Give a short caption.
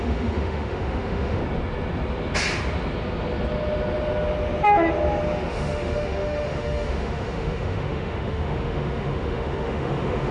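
Class 390 Pendolino electric train approaching and running past.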